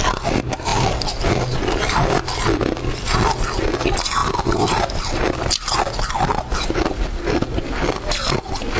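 Close-miked biting and chewing of a chunk of freezer frost and ice: dense, continuous crunching and crackling.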